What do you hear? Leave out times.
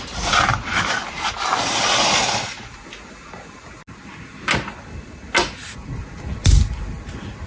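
LEGO plastic bricks clicking and clattering as they are handled and pressed together, a dense run of small clicks.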